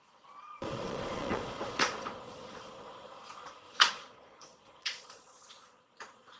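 Thumps, scuffs and rustles of a kitten pouncing and batting at a plush cat toy on tatami mats. A burst of rustling comes about a second in and fades away, and several sharp knocks follow, the loudest about four seconds in.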